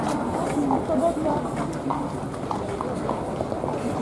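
A horse's hoofbeats, soft and irregular, as it canters on a sand arena, with faint voices in the background.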